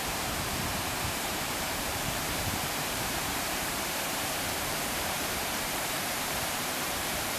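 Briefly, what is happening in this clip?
River rapids and a waterfall rushing: a steady, even roar of whitewater.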